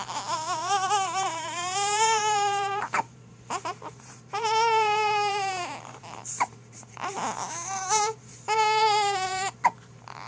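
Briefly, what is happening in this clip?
A one-week-old newborn baby crying.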